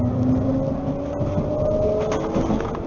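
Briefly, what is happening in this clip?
CAF Urbos 3 tram heard from inside the passenger car as it pulls away and gathers speed.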